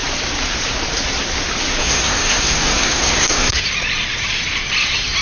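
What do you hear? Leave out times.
Night-time outdoor ambience picked up by trail cameras: a steady high-pitched trill in some stretches and an even hiss in others, changing abruptly at each cut between clips.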